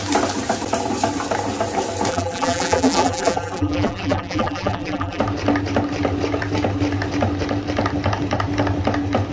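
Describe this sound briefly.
Meat grinder running, a steady motor hum with dense rattling and crunching as chocolate cookies are ground and pushed out through the plate.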